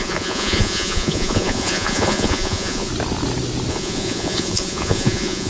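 Choppy water lapping against an inflatable boat in the wind, with a few sharp clicks as the fishing reel and lure are handled, one about four and a half seconds in and several close together near the end.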